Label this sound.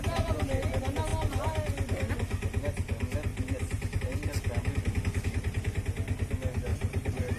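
engine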